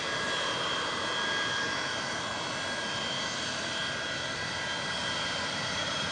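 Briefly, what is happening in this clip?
Boeing 737-200's Pratt & Whitney JT8D jet engines running at low thrust as the airliner rolls slowly past, a steady whine of several held high tones over a rushing noise.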